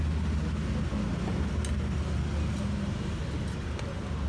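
Steady low rumble of street traffic, with a few light clicks of metal utensils on the takoyaki pan.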